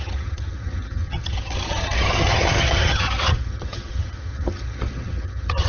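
Cardboard box being opened by hand: a rasping scrape of cardboard lasting about two seconds, then a couple of soft knocks near the end.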